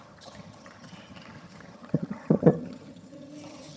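A quick run of about four knocks a little over two seconds in, against a quiet hall, with a faint steady hum near the end.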